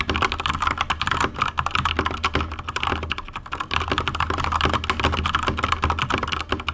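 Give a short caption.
Fast typing on a Corsair K70 RGB TKL mechanical keyboard with stock linear silver switches, stock keycaps and lubed stabilisers: a dense stream of key clacks. Two brief pauses break it.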